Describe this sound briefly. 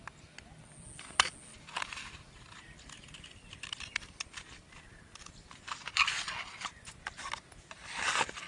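Steel scissors cutting through a paper cup, heard as on-and-off crunchy snips of the paper with a few sharp clicks of the blades.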